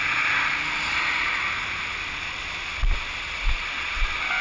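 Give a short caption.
Steady rush of surf breaking on a sand beach, with wind on the microphone.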